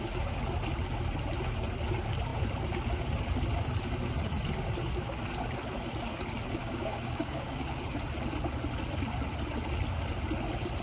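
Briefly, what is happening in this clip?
Steady trickle of running water in a backyard koi pond, an even, unbroken splashing with no other events.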